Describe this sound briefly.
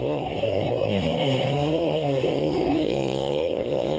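Several enduro dirt bike engines revving up and down under load as the bikes climb a steep slope, their pitches rising and falling and crossing one another.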